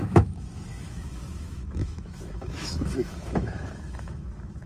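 Heavy rubber-jacketed marine cable being pulled and handled against a fiberglass boat console: a sharp knock about half a second in, then a few softer knocks and rustles, over a steady low rumble.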